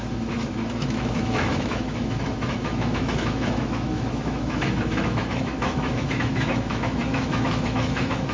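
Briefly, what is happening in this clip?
Excavator's diesel engine running steadily, heard from inside the operator's cab, with a few sharp clicks or knocks.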